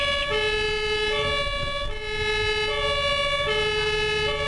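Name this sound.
siren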